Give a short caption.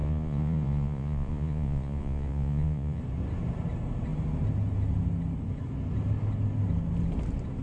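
Tractor-trailer's diesel engine and road noise heard from inside the cab: a steady low drone whose note shifts as the truck leaves the highway and slows down the exit ramp.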